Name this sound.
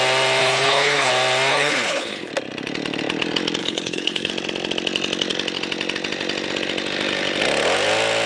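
chainsaw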